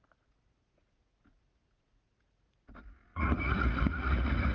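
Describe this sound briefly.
A few knocks fade out.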